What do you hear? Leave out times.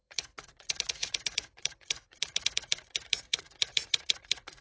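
Typewriter keys clattering in rapid runs of strikes, broken by short pauses.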